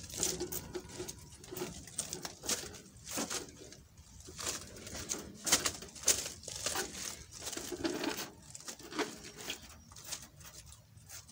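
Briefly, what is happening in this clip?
Irregular rustling and clicking of plastic wire mesh being pressed down and fitted over a bed of gravel chippings by a gloved hand, the stones shifting underneath.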